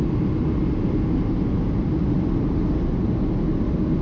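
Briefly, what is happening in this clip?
Steady low rumble of a Boeing 767's turbofan engines and rushing airflow, heard inside the cabin beside the wing during the descent to land.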